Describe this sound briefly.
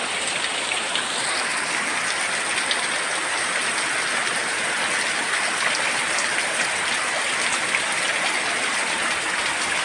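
Heavy rain pouring down steadily, splashing on a wet yard and on leaves.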